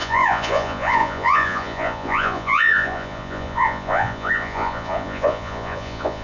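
Newborn golden retriever puppies squeaking and whimpering while they nurse: a quick string of short, high, rising-and-falling squeals, about two or three a second, thinning out over the last couple of seconds.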